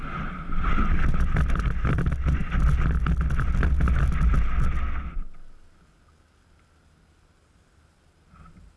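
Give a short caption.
A camera sled dragged over grass: a loud scraping, rattling rumble with many knocks.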